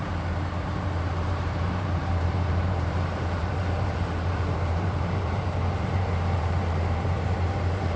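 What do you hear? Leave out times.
Shantui crawler bulldozer's diesel engine running steadily under load as it pushes a pile of soil, with a deep low drone.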